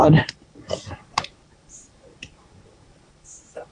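A short murmured vocal sound, then a few faint, scattered button clicks: presentation controls being pressed while the slides fail to respond.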